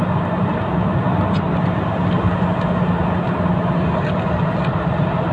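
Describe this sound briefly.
Steady road and engine noise heard from inside a vehicle moving at highway speed: a low hum with tyre hiss.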